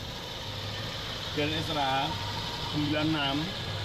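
1996 Toyota Kijang Grand Extra's petrol engine idling steadily, heard from over the open engine bay.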